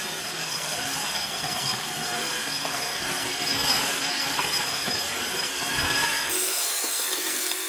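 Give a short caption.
Tineco S3 wet/dry floor washer running, its suction motor and wet roller head pushed back and forth over tile with a steady hum and rubbing strokes.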